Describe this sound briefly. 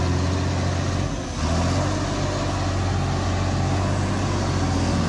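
Heavy truck's diesel engine running hard under load as the truck pulls through the mud.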